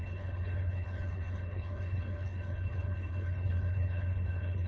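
Railroad grade-crossing warning bell ringing in an even repeating pattern over the low steady rumble of an approaching CSX freight's diesel locomotives, which grows slowly louder.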